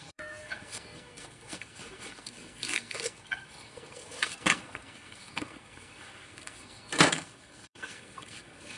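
Scattered knocks and scrapes of a knife and a peeled melon against a steel tray as the melon is cut open. The loudest knock comes about three-quarters of the way through.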